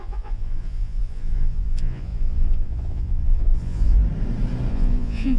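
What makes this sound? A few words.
car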